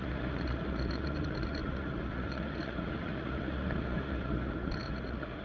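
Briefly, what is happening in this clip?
Steady rush of airflow over the microphone of a camera mounted on a hang glider's wing in soaring flight, a low rumbling wind noise that swells and eases slightly.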